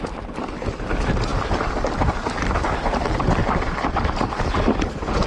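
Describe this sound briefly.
Mountain bike descending a trail: wind buffeting the microphone, with tyres rolling over rock and dirt and the bike clattering in many short knocks.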